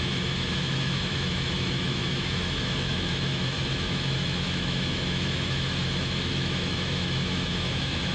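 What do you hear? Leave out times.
A SportCruiser light aircraft's Rotax 912 flat-four engine and propeller running steadily in cruise, with a steady low drone and a rush of air.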